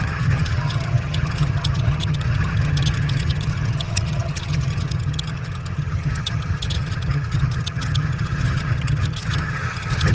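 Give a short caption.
Wind buffeting the camera microphone on a sailboat under way.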